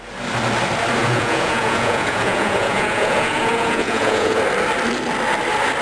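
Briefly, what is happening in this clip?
HO-scale model trains running close by on the track: a steady noise of wheels on rail and small electric motors.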